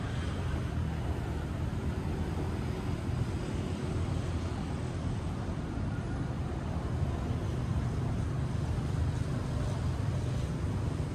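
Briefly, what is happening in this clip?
Steady road traffic noise.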